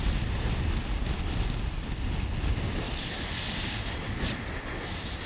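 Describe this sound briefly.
Steady wind rushing and buffeting over the microphone of a camera mounted on the outside of a moving car at road speed, with a deep rumble underneath.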